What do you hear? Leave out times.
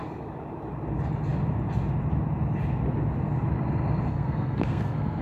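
Tour bus engine running close by with a steady low hum as the bus moves into a parking spot.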